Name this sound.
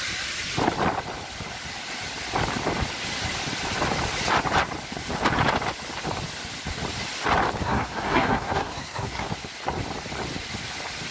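wind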